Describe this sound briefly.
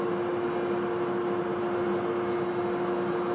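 Spindle of a 5-axis Legacy CNC router running at a steady pitch while its V-bit carves a scroll into a poplar blank: a constant whine over the even noise of the bit cutting wood.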